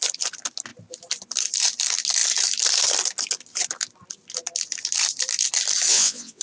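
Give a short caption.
Foil wrappers of Bowman Chrome baseball card packs being torn open and crinkled by hand.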